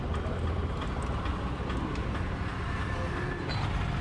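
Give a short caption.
Road traffic passing close by.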